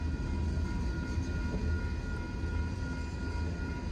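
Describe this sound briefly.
Freight cars of a Union Pacific manifest train rolling through a grade crossing: a steady low rumble of wheels on rail. Steady high ringing tones from the crossing's warning signal sound over it.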